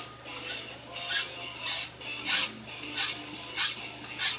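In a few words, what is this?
metal file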